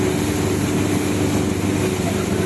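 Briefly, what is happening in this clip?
Boat engine running steadily at cruising speed, an even drone with a low hum and a couple of held tones, over the rushing hiss of churning water in its wake.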